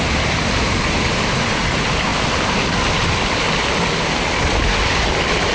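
Wind buffeting the microphone as a steady low rumble, with a stronger gust about four and a half seconds in.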